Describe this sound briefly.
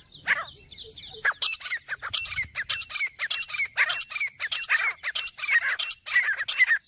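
Grey francolin calling: scattered call notes.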